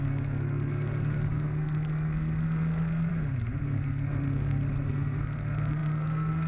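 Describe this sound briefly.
Kawasaki Ninja motorcycle engine running under way.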